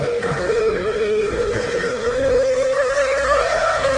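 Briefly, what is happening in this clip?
Minardi's Asiatech V10 Formula One engine heard onboard: near full revs.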